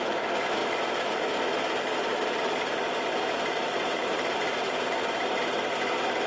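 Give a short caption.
Home-movie film projector running: a steady mechanical whirr and rapid clatter that does not change.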